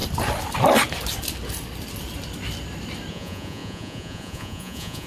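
A husky barking twice, about a second apart, the second bark the louder.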